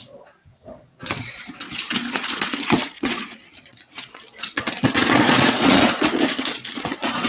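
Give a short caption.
Plastic fishing-bait packaging crinkling and rustling as it is handled and pulled at.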